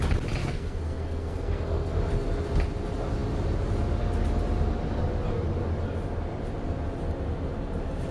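Scania N230UD double-decker bus heard from the upper deck while under way: the diesel engine's steady low drone with road noise and interior rattles. A few sharp knocks and rattles come about half a second to half a second in and again around two and a half seconds in.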